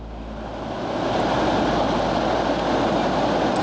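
A long, deliberate out-breath through the open mouth, a breathy rush that swells over the first second and holds steady for about three seconds.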